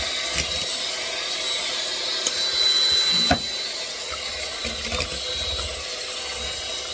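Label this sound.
hand mixer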